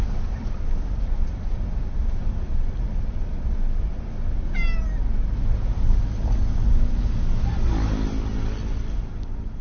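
Steady low rumble of a moving car heard from inside the cabin, with a domestic cat meowing once, briefly, about halfway through.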